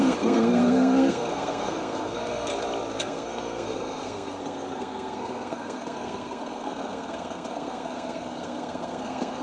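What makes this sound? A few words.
dirt bike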